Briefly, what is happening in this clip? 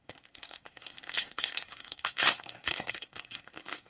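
A 2021-22 Upper Deck Tim Hortons Team Canada hockey card pack's wrapper crinkling and tearing as it is pulled open by hand.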